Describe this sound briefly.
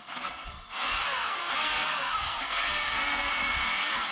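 Milwaukee M18 Fuel cordless chainsaw cutting a small birch log into firewood: the electric motor whines in repeated bursts as the trigger is squeezed and released between cuts, its pitch dipping and rising as the chain bites into the wood and frees.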